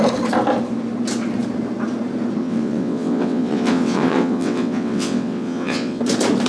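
A home laundry machine, freshly started, running with a steady hum. Over it come a few knocks and rustles from wiping down and handling things on top of the dryer.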